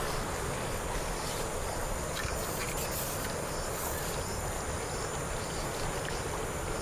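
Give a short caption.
Steady river-bank ambience: a flowing river with a faint, steady high insect buzz.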